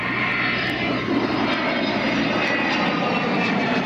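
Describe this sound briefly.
Avro Vulcan bomber's four Rolls-Royce Olympus jet engines as it flies past.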